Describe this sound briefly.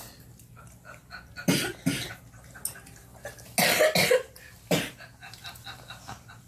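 Coughing.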